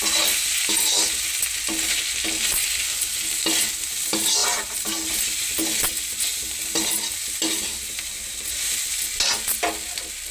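Diced potatoes sizzling in hot oil in a metal kadhai while a spatula stirs and scrapes them, with sharp clicks of the spatula striking the pan every second or so, the loudest near the end.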